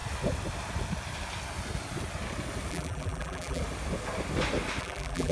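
Low rumble of a Komatsu hydraulic excavator's diesel engine running at the demolition debris pile, mixed with wind buffeting the microphone.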